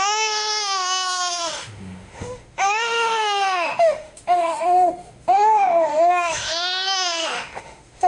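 Newborn baby crying while being bottle-fed: a run of long, high-pitched cries with short breaks for breath between them, and shorter cries near the end.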